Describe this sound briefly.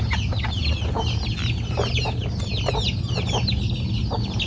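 Birds chirping in a dense, unbroken run of short falling chirps over a low steady hum, with small clicks and scrapes from a plastic toy excavator digging dirt.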